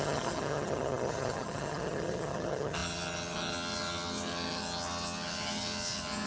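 Outdoor rushing noise of wind and water. About three seconds in it cuts abruptly to a steady, unchanging drone with many overtones.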